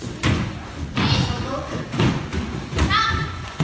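Bare feet thudding on a wooden dojo floor about once a second as karate students step and kick in unison. A voice calls out about three seconds in.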